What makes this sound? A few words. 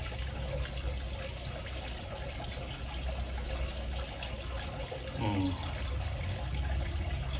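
background noise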